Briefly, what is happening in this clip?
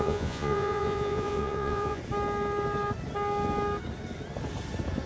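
A boat horn sounds five blasts in a row on one steady pitch, the third held longest, over the steady rush of wind and the running boat.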